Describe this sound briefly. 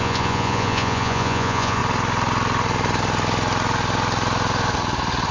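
Engine of a Ferrari walking tractor running steadily under load, driving a BCS rotary tiller through the soil.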